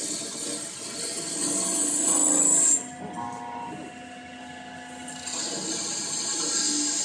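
Syil EX250 CNC lathe turning a copper-bearing aluminium alloy part: a steady hiss of cutting that builds to its loudest about two and a half seconds in, stops abruptly for about two and a half seconds leaving a low machine hum, then resumes. A single knock near the end.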